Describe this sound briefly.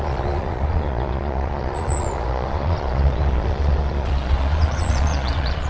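Small birds chirping over the steady rush of a flowing river.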